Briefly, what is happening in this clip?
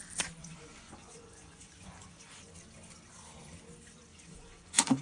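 Water being handled in a hermit crab tank: faint trickling and dripping.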